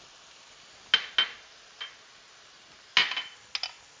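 Squash and roasted red peppers sizzling faintly in an enamelled cast-iron pan while salt and pepper go on, with about six sharp clinks that each ring briefly: two just past a second in, one at about two seconds, and a cluster from about three seconds.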